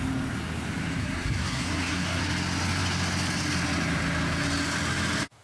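Large truck driving past on the street, its engine running with a steady low drone. The sound cuts off suddenly about five seconds in.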